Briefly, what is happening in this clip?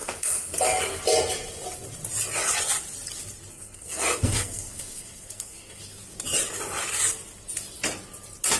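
Spatula stirring a thick masala paste in a wok, scraping and knocking irregularly against the pan as ground peanut and cashew powder is mixed in.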